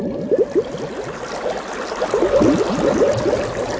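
Water trickling and gurgling: a steady run of many quick little splashes.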